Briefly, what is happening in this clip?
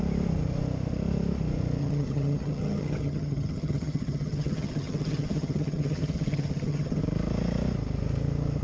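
Dirt bike engine being ridden hard, revving up and down over and over, its pitch climbing and dropping with each throttle change and gear shift.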